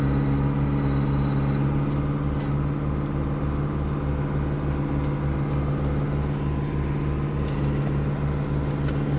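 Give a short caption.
Tractor engine running steadily under load, driving a homemade crusher that chops willow and pine brush, with a fast, even low throb.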